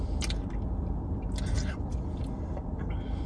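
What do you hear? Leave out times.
Mouth sounds of someone tasting a milkshake through a straw.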